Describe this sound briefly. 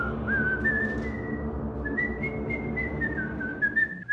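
A person whistling a tune that steps up and down in pitch and ends with a short falling slide.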